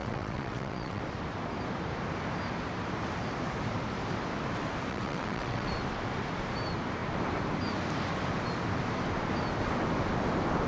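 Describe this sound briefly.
Surf breaking and washing over a rocky shore.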